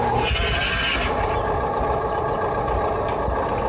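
Huina 1573 RC dump truck's small electric motor and gearbox running steadily as it drives on dirt, with a knock about half a second in.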